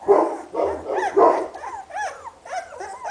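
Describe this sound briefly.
Two-week-old Hovawart puppies whimpering and squeaking without a break, many short high calls overlapping and rising and falling in pitch.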